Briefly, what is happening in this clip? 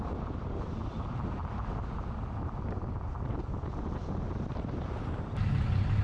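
Wind buffeting a camera mounted on the outside of a moving pickup truck, over road and tyre noise.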